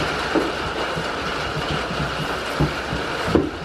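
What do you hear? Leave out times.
Steady hiss of rain drumming on a corrugated metal shed roof.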